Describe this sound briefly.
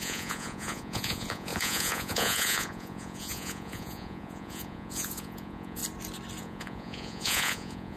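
Paper and craft scraps being handled.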